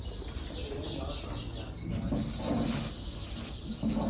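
Canary singing: a fast run of repeated high chirps, then a longer steady trill from about halfway through. A few soft handling noises come through as butter is squeezed and packed by hand.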